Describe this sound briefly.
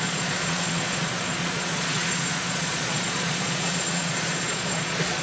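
Marine One helicopter's turbine engines and rotor running steadily: a loud, even rushing noise with a constant high whine above it.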